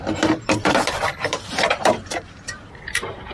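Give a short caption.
Old rubber lining and trim being pried and pulled off the inside of a 1994 Case 590 Turbo backhoe cab by hand and with a small hand tool: irregular scraping, rubbing and sharp clicks in spells.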